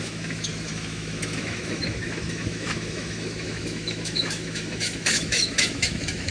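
Hitachi hydraulic excavator's diesel engine running steadily. Its hum fades about two-thirds of the way through, and a run of sharp clicks and knocks follows, with a louder knock near the end.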